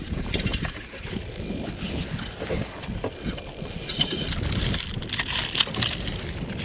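Wind buffeting the camera microphone on an open boat, with handling clicks and a clear plastic bait bag crinkling for a couple of seconds past the middle.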